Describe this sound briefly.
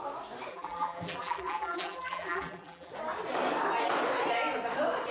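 A knife chopping roast pork.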